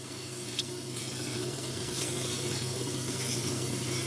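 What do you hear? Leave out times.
Bandsaw running with a steady motor hum while its blade cuts through a small block of wood.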